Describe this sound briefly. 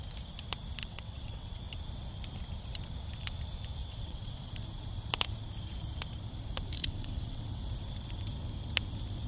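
Campfire embers crackling, with scattered sharp pops over a low rumble. A faint steady insect trill runs behind.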